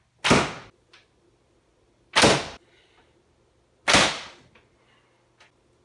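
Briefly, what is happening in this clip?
Shots from an 88 lb Japanese hankyu warbow of bamboo laminated over an ash core.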